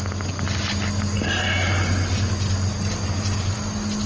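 Steady, continuous high-pitched insect chorus, with a few light clicks and rustles in the first second and a half.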